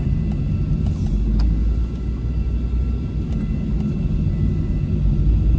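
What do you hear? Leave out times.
Inside the cabin of a BMW E46 318i cruising on the road: a steady low rumble of its four-cylinder engine and tyre noise.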